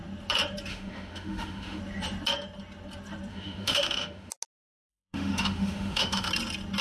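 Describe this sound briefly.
Cups, dishes and metal utensils clinking and knocking while drinks are made behind a cafe counter.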